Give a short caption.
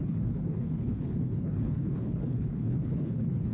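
Boeing 737-800's CFM56-7B jet engines at takeoff thrust, heard inside the cabin from a seat over the wing: a loud, steady low roar as the jet runs down the runway toward liftoff.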